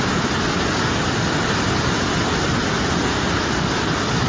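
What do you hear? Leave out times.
Willow Falls, a cascading waterfall tumbling over rock ledges, rushing steadily.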